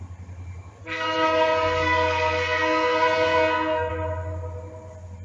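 Diesel locomotive air horn sounding one long blast of several tones together. It starts about half a second in, holds for about four seconds and fades at the end, over a low steady hum.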